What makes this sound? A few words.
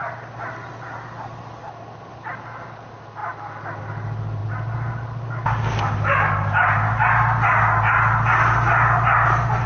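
dog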